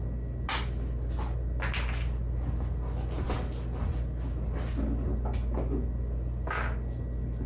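A few short, sharp clicks and taps as hands work at the RC crawler's plastic body shell, pulling its body clips, over a steady low hum.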